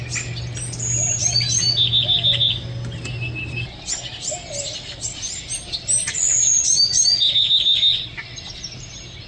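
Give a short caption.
Several songbirds singing together in a morning chorus: overlapping chirps, whistles and trills, with one short trilled phrase coming back several times.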